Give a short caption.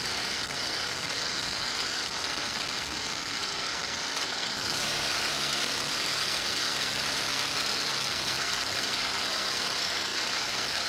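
Motorcycle engine running at road speed under heavy wind rush on the microphone.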